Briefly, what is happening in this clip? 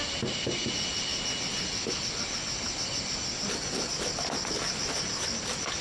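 Steady high chirring of insects, with dry crackling and small patters as hands rub seeds loose from a dried sunflower head.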